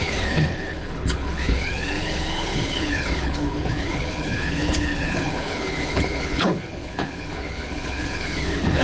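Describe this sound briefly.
Boat's outboard motor running.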